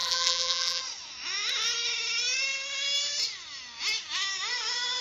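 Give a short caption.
Kyosho FW-05RR nitro RC touring car's small glow engine screaming, its high-pitched whine rising and dropping again and again as the car accelerates and slows through the corners.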